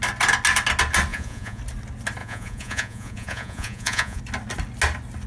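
Sharp metallic clicks and knocks as a steel-cased magnetic fluorescent ballast is fitted and fastened into the sheet-metal fixture channel. A quick run of them comes in the first second or so, then single clicks every second or so.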